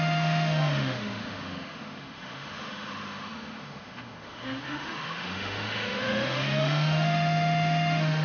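Mitsubishi L200 pickup's engine revved hard twice while the truck is bogged in deep mud, as the driver tries to power it out: held high at the start then dropping, and again rising about halfway through, held, and falling near the end.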